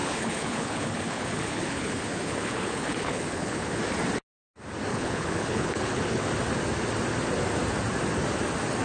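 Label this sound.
waterfall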